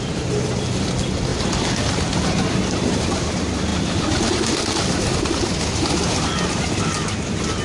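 Feral rock pigeons cooing softly while feeding, with a sudden burst of wing flaps about four and a half seconds in as a pigeon flies in to land among the flock.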